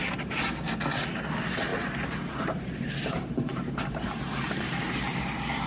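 A hardcover picture book's page being turned by hand: paper rustling and sliding, with a few sharp flaps and taps, the loudest about three seconds in.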